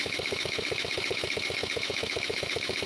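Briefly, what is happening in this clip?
Electric starter cranking an air-cooled single-cylinder scooter engine, with a compression gauge in the spark plug hole, in a fast, even pulsing rhythm. The gauge reads over 11 bar, showing the engine has good compression.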